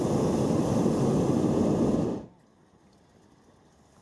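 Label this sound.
balloon burner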